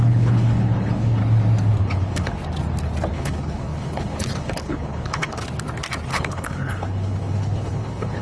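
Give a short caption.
Metal chains and snap hooks on a wooden gate clinking and rattling as the gate is fastened.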